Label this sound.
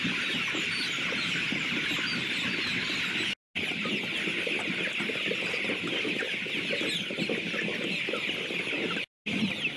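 chickens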